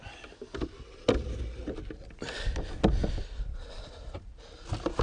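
Knocks and thumps from handling a big muskie on a boat deck and measuring board, with sharp knocks about a second, three seconds and five seconds in.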